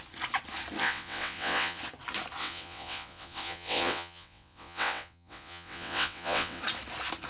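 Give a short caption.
Rustling and crinkling of a rolled diamond painting canvas with its glossy plastic cover film, handled and rolled by hand.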